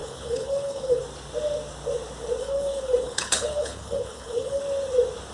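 A dove cooing in a repeating phrase: a long arched coo about every two seconds, with shorter coos between. One sharp click comes a little past halfway.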